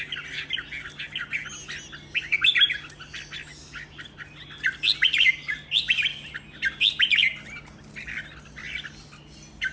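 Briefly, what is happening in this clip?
Red-whiskered bulbul singing in quick, clear repeated phrases.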